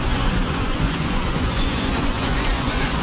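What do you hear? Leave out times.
Coach and car engines running, a steady low rumble of traffic, with people talking in the background.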